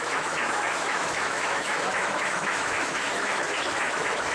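Audience applauding: many hands clapping together in a dense, steady stream.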